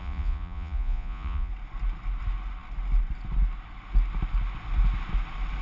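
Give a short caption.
Downhill mountain bike riding a dry dirt trail, heard from a helmet camera: wind buffeting the microphone with a constant low rumble, over the hiss and rattle of the tyres and bike on loose dirt.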